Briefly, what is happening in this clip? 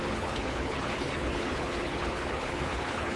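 Steady rain falling.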